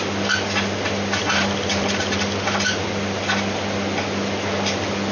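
Felt-tip marker writing on paper: faint soft ticks, roughly one a second, as the tip touches down for each stroke, over a steady low electrical hum.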